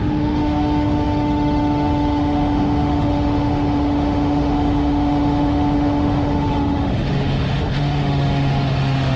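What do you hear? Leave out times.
MV Agusta Brutale 800 RC's three-cylinder engine running through an SC Project titanium exhaust while riding at highway speed, with wind and road noise underneath.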